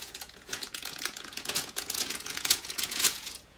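Paper sticker sheet rustling and crinkling as it is handled, a dense run of small crackles and ticks that stops near the end.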